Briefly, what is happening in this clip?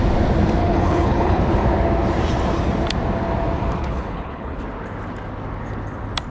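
FPV freestyle quadcopter's brushless motors and propellers whining over a steady low rumble.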